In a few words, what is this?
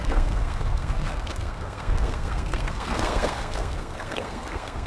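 water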